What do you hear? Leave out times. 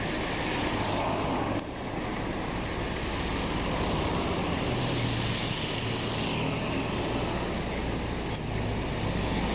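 City street traffic: cars pass one after another, their sound swelling and fading.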